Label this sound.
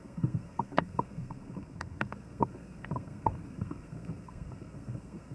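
cooking pot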